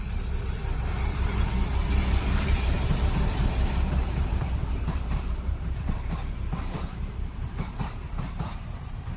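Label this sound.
freight train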